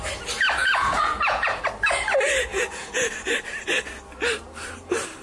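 A person laughing in short gasping bursts, each falling in pitch, two or three a second, growing fainter near the end.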